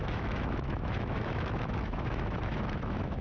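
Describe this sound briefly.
Touring motorcycle cruising at highway speed: the engine's steady low drone under loud, constant wind rushing over the microphone.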